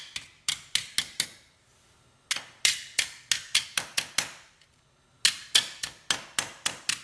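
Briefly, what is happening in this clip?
Hammer blows on a folded strip of tin sheet, flattening the fold.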